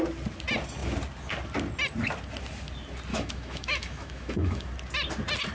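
Zebra finches giving short repeated calls, about ten of them spread unevenly through the span, with one sharp knock about three-quarters of the way through.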